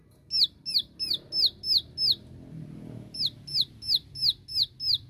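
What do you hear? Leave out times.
Plain prinia giving its rapid 'tembakan' (shooting) call, a challenge to rival birds.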